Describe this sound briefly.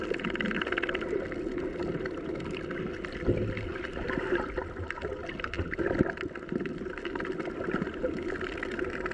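Fishing boat's engine running steadily, with a few scattered knocks.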